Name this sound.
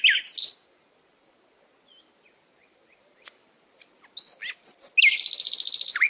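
songbird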